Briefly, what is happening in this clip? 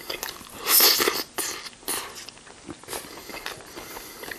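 Close-miked biting and chewing of crispy tempura-battered fried chicken wings: irregular crunches and crackles of the batter crust, with louder bites now and then.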